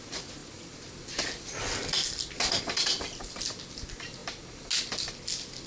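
Irregular clicks, knocks and light scrapes of hands working at a glass display case and the things in it, loudest about two seconds in and again near five seconds in.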